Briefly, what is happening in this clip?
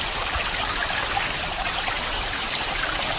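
Steady trickling, rushing noise like running water.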